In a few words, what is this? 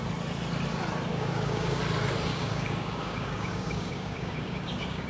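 engine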